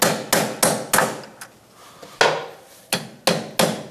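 Hammer tapping a steel punch against the staked collar of a Honda Goldwing's 32 mm clutch nut, metal on metal, to unstake it before the nut is loosened. Five quick ringing strikes, a pause of about a second, then a steadier run of about three strikes a second.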